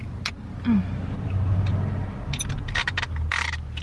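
Hard plastic parts of a car phone mount clicking and scraping as they are fitted together by hand, with a cluster of sharp clicks near the end. A short "oh" about a second in, over a faint low hum.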